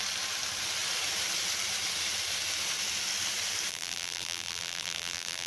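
Marinated chicken pieces poured into a hot frying pan, sizzling loudly and steadily in the oil.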